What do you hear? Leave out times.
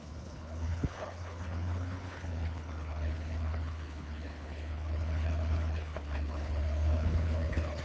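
Off-road vehicle driving on a rough dirt trail.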